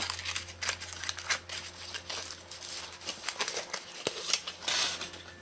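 Aluminium foil wrapper of a chocolate surprise egg crinkling and tearing as it is peeled off by hand, in quick irregular crackles. A longer, louder rustle comes about four and a half seconds in.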